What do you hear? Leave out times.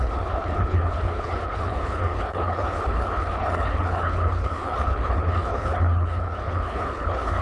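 Inside a Siemens SD160 light rail car running at speed: a steady heavy low rumble from the wheels on the track, with a steady whine above it.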